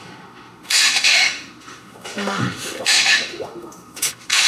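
Knife cutting through asparagus spears on a cutting board: three separate cuts, each a short scraping burst, about a second in, about three seconds in and near the end.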